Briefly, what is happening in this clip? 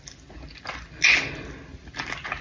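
Close-miked chewing and biting of crispy, sauced fried chicken wings: faint, irregular crunches and mouth clicks, with a few louder crunches now and then.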